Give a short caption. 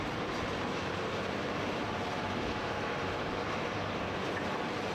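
Komatsu PC490 heavy-duty excavator working: its diesel engine runs steadily under load, with a faint steady hydraulic whine over it.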